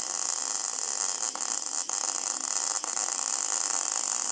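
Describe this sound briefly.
MIG welding arc running one continuous bead in the flat position: a steady, unbroken hiss with fine crackle.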